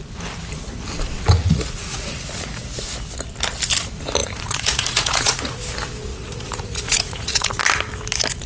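A person biting and chewing crunchy food right at the microphone, with close mouth sounds. The loudest crunches come about a second in and again near the end.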